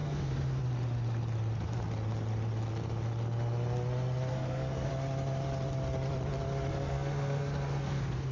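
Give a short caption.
Motorcycle engine running under way, its pitch rising and falling as the rider opens and closes the throttle, over a steady rush of noise.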